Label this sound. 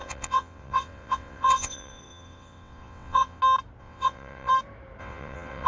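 metal detector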